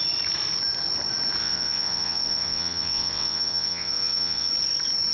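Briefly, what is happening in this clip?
A steady high-pitched insect trill, like crickets, with faint scattered clicks and small squeaks over it.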